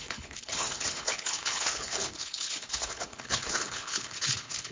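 Crinkling of a diamond painting kit's packaging being handled and unwrapped by hand: a dense, irregular crackle that goes on almost throughout.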